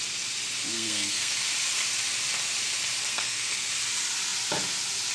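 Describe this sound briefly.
Sliced bamboo shoots sizzling steadily in hot oil in a frying pan.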